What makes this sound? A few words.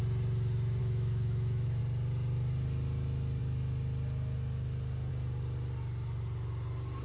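UTV engine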